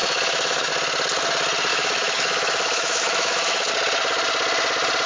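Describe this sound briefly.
Small engine of a tobacco transplanting machine idling steadily, with a few light clicks over it.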